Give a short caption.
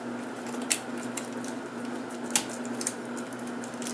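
Small clicks and taps of hands handling a laptop LCD panel and its cable, over a steady electrical hum.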